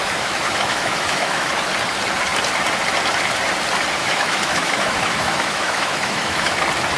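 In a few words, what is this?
rain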